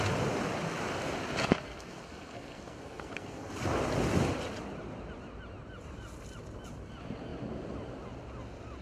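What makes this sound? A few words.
waves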